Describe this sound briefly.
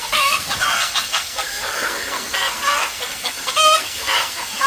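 Chickens clucking.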